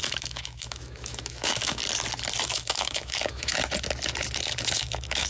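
Foil wrapper of a 2021-22 Panini Donruss basketball card pack being torn open and crinkled by hands. A little crinkling at the start, then louder, irregular tearing and crackling of the foil from about one and a half seconds in.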